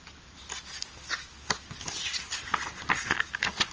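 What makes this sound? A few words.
paper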